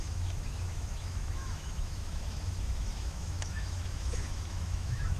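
Wind rumbling on the microphone, with scattered short bird chirps over it and one sharp click about three and a half seconds in.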